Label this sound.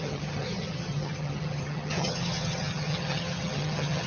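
frying food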